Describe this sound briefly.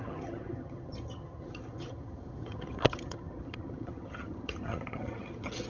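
Plastic wrapping on a cardboard puzzle box being picked at and peeled off: faint, scattered crinkling and crackling.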